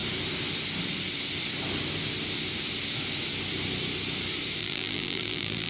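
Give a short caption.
Optima OGB80120 plastic granulator running steadily while a conveyor feeds it plastic offcuts: a loud, constant hiss over a low machine hum.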